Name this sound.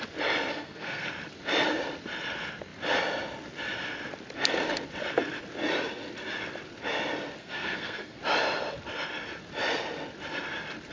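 breathing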